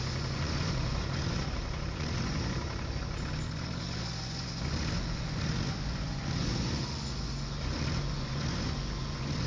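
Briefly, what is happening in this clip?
Tractor engine running steadily with a low, even beat.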